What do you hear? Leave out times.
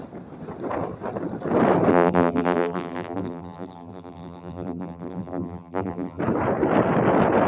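Wind buffeting the phone's microphone in long, loud gusts from riding through traffic, over the steady noise of the moving vehicle and road.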